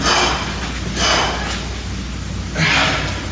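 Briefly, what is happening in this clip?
A man breathing hard from exertion.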